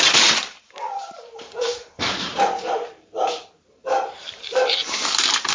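A puppy giving a string of short, high yips and whimpers, about seven calls with gaps between them.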